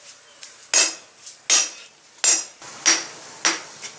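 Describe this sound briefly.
Hand hammer striking a rebar sword blade on a round steel post anvil.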